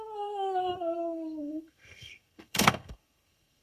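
A long meow-like cry, falling slowly in pitch and ending about two seconds in, then a single knock near three seconds.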